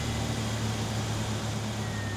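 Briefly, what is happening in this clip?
An SUV's engine cranked and started.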